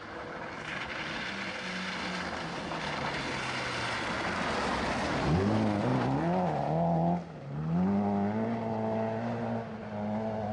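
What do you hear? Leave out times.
Rally car engine revving hard as the car is driven flat out, its pitch climbing sharply with brief drops at gear changes and lifts.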